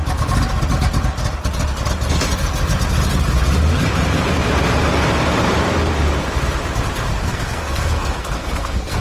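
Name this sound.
car engine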